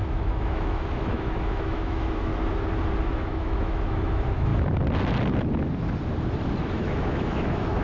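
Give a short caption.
Steady engine and road noise of a moving car.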